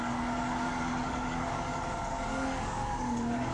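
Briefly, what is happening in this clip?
BMW E36 328is's M52 inline-six revving hard while drifting, its pitch rising and falling repeatedly with the throttle, with tyre squeal. For the first part it is heard from inside the cabin, with a deep rumble.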